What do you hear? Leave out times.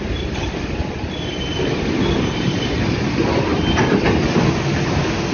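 Freight train of covered hopper wagons rolling past close by: a steady rumble and clatter of steel wheels on the rails.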